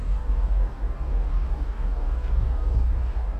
all the mornings of the ... - feb 12 2013 tue